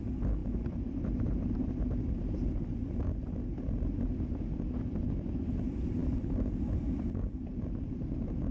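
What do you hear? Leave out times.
Steady rushing wind buffeting on the microphone of a GoPro Hero Session mounted on a road bike riding at speed, mixed with road-tyre noise on asphalt.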